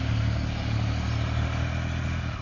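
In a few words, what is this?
motorcycle engine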